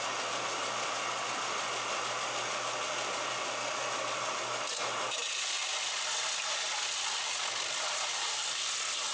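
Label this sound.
belt sander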